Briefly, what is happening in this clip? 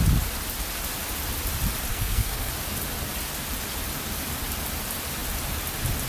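Steady rain falling.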